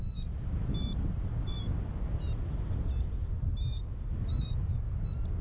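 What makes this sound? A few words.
variometer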